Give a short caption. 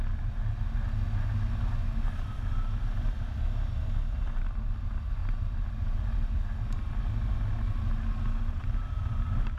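ATV engine running under way with a steady low rumble and a faint wavering whine, and clusters of short knocks and rattles as the machine rides over bumps.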